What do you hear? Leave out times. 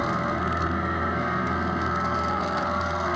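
Single-engine light aircraft's piston engine and propeller running steadily in flight, heard inside the cabin as a constant drone.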